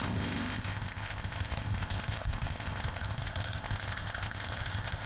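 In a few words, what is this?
motorcycle engine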